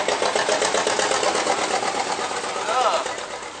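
Small boat's engine chugging with a rapid, even beat that fades away over the first few seconds. A voice is heard briefly near the end.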